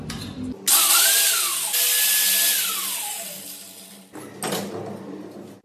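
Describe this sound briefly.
Angle grinder motor whirring in short edited clips.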